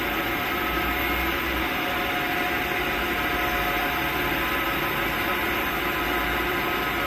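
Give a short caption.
Steady hum of running factory machinery: several steady tones over a hiss.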